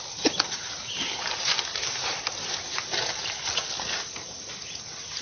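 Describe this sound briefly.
Scattered small clicks and snaps as dry chihuahuaco splinters are handled and lit with a lighter, over a steady high-pitched insect drone.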